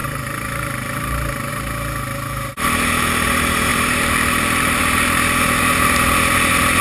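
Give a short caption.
Quad bike (ATV) engine running steadily under way.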